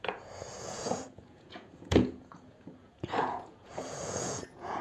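People eating noodles and meat: chewing and short noisy breaths, with one sharp click about two seconds in.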